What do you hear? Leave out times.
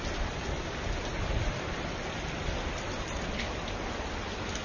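Steady monsoon rain falling: a dense, even hiss of drops spattering on the ground, with an occasional single closer drop ticking.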